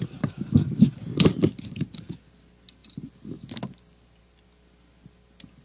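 A quick, irregular run of clicks and soft knocks for about four seconds, then faint room tone with an occasional tick.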